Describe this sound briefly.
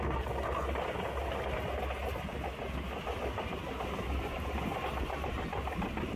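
Shantui crawler bulldozer's diesel engine running steadily under load as the dozer pushes crushed rock with its blade.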